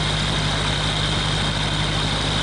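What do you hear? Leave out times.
EdgePerformance EP912STi turbocharged aircraft engine turning a propeller on a test stand during its test-run.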